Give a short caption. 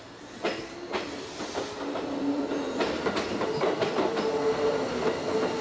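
Keikyu Deto 11/12 electric works cars rolling slowly over switches and rail joints.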